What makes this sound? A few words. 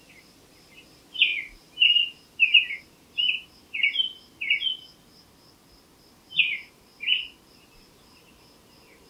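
songbird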